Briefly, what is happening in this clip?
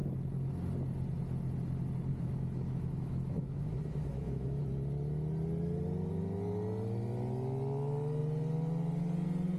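Suzuki GSX-R 600's inline-four engine running while the bike is ridden: it holds low steady revs.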